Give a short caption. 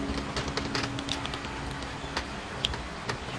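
Scattered light clicks and taps of small plastic candy-shaped highlighters being handled, knocking together.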